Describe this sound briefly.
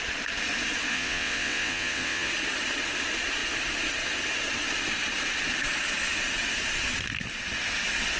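Small waterfall pouring and splashing right at the camera, a steady rushing hiss that swells slightly over time.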